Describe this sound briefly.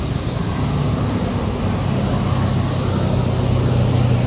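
Street traffic noise.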